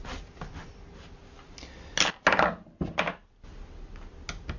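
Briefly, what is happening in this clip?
Light knocks and clicks of hands and a screwdriver handling the opened netbook on a wooden table.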